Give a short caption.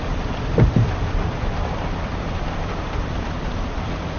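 Steady tyre and road noise from a car driving on a wet highway, heard from inside the cabin, with rain on the windshield.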